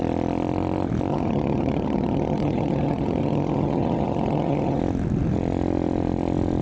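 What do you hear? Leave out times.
Apollo RFZ pit bike engine running under the rider, its pitch rising and falling as the throttle is opened and eased off.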